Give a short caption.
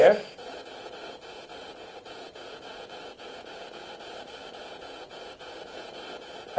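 Ghost-hunting spirit box sweeping radio stations, playing a steady hiss of static through a small external speaker, broken a few times by brief snatches of voice.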